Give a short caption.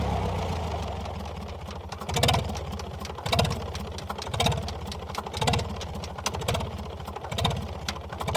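Tractor's Perkins diesel engine running.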